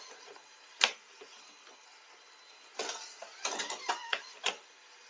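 Eufy X10 Pro Omni robot vacuum clattering over a wooden door-sill ramp. A few sharp knocks come first, the loudest about half a second in, then a quick run of clicks and knocks between about two and a half and four and a half seconds in.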